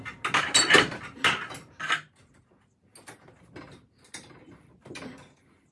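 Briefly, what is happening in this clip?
Steel winding bars clinking and knocking against a garage door torsion spring's winding cone as the spring is wound by hand: a long run of quick metallic clicks and clanks.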